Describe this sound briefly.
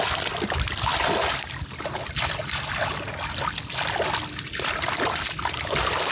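Hands sloshing, splashing and squelching through shallow muddy water and soft mud in a flooded rice paddy, in an irregular run of small splashes and dribbles.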